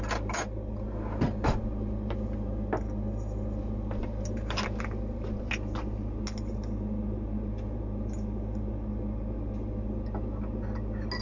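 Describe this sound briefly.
A drinking glass being set down on a wooden counter and a spoon clinking against it as a drink is stirred, a string of separate light clinks and knocks over a steady low hum.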